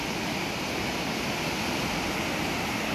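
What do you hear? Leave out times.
Steady rushing of the Budhi Gandaki river in flood: fast, swollen, muddy water churning over rapids in one continuous, unbroken roar of water noise.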